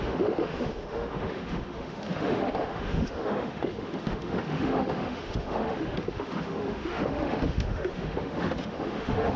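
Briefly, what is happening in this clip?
Kayak paddle strokes through calm sea water, with splashing and dripping from the blades, under wind blowing on the microphone.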